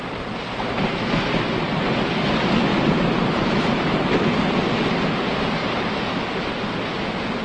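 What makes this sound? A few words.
surf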